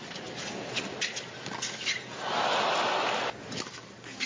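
Tennis on a hard court: sharp racket-on-ball strikes and court sounds, with a loud burst of crowd applause about two and a half seconds in that cuts off abruptly at an edit. A few more sharp ball strikes and bounces follow as the next point begins.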